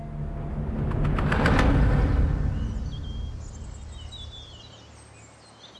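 A deep rumble swells to its loudest about two seconds in, then slowly fades away. Faint bird chirps sound over the second half, and everything cuts off sharply at the end.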